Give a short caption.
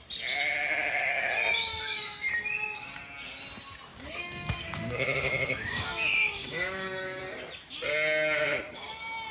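Zwartbles sheep bleating, call after call, several often overlapping.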